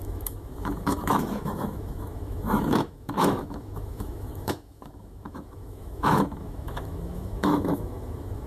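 Handling scrapes and clicks as stepper motor driver modules are pushed by hand onto the pin headers of a Sanguinololu control board, with a sharp click about halfway through.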